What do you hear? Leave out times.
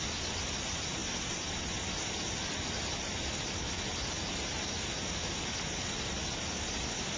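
Water spilling over the edge of a concrete low-water crossing.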